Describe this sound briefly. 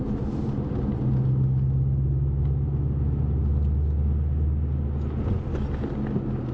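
Car engine running at low speed with road rumble, heard from inside the cabin, its low hum steady.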